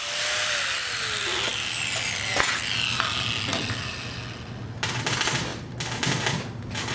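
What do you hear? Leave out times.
DeWalt angle grinder with a cut-off wheel cutting through 16-gauge sheet steel.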